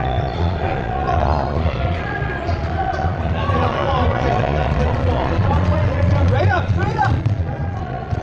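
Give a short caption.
Sounds of a youth basketball game on a hardwood gym floor: a ball dribbling, sneakers squeaking, and players and spectators calling out.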